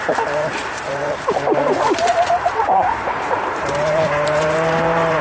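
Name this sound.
chicken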